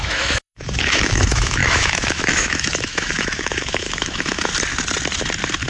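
Long-distance ice skate blades scraping and crackling over natural lake ice, many fine clicks over a low rumble of wind on the microphone. The sound breaks off for a moment under half a second in, then carries on.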